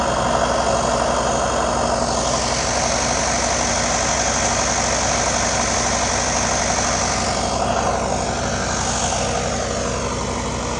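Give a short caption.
A steady mechanical drone, like an engine running, holding a constant hum with a hiss over it throughout.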